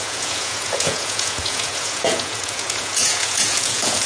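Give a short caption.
Sliced onions and green chilli sizzling as they fry in an aluminium wok.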